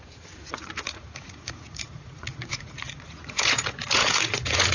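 Thin clear plastic bag crinkling as hands handle and open it: faint rustling at first, then loud, busy crinkling from about three and a half seconds in.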